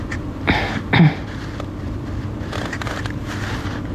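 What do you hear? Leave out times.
Steady low hum of room background noise.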